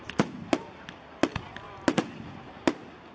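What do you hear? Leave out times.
Fireworks display.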